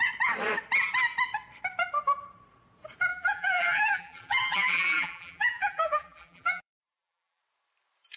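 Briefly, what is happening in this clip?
Macaque calls.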